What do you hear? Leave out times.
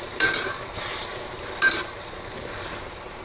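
Metal spatula scraping and clacking against a steel wok as eggplant pieces are stirred, over a steady sizzle of the frying food.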